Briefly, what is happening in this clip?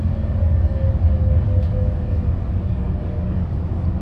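M31 tram running, heard from inside the car: a steady low rumble of the wheels and running gear.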